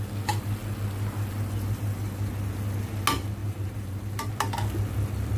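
Diced chicken breast sizzling in a frying pan with a little added water while being stirred with a spatula, which clicks against the pan a few times, over a steady low hum.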